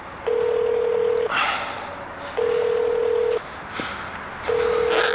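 Ringback tone from a mobile phone: a steady beep sounding three times, each about a second long and about two seconds apart, as an outgoing call rings unanswered at the other end.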